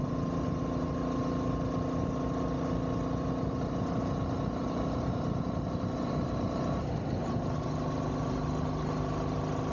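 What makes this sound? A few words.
motorcycle engine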